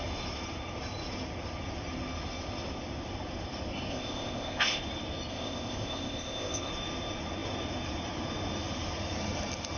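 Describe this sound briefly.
A passenger train rolling slowly past with a steady low rumble and a faint steady whine.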